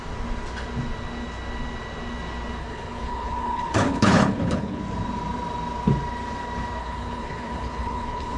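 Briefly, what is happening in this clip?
Kitchen utensils and knives handled at a counter.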